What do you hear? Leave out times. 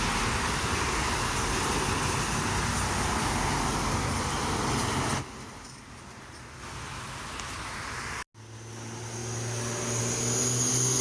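Road traffic passing at speed: cars, SUVs and pickup trucks go by one after another, their tyre and engine noise swelling and fading with each pass.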